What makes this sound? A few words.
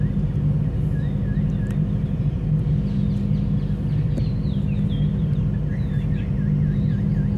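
birds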